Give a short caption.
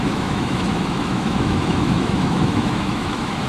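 Heavy rain falling steadily as an even, unbroken hiss with a deep rumble underneath, from a thunderstorm recording.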